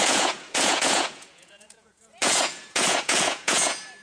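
Handgun firing rapidly: three shots in the first second, then after a pause of over a second, four more shots in quick succession.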